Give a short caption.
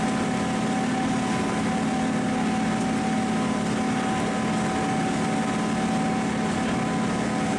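Cog railway train's engine running steadily as the train climbs, heard from inside the passenger car: a loud low drone with a held hum.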